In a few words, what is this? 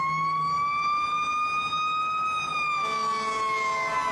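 siren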